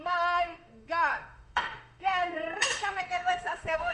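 A woman's wordless, drawn-out vocal sounds of enjoyment as she tastes food, with a short clink of a metal fork against a ceramic plate partway through.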